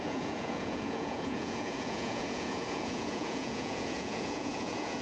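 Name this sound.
train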